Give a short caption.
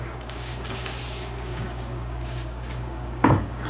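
Hampton Bay St. Claire 52-inch ceiling fan switched to high.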